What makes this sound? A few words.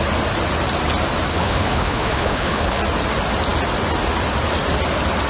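rain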